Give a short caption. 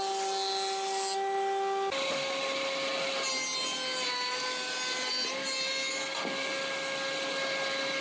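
Jointer running with a steady whine while a wooden beam is fed across its cutterhead.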